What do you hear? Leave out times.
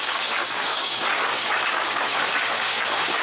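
Diesel railcar running through a tunnel: a loud, steady rush of wheels on rail and air in the confined bore, with a low steady engine hum underneath.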